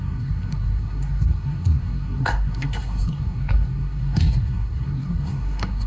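Handling sounds of a stainless steel soap dispenser and soap dish on a marble tabletop: scattered light clicks and taps, with one sharper knock about four seconds in.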